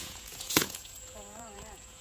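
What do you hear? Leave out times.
Footsteps and handling knocks as someone walks over dry garden soil carrying a hose.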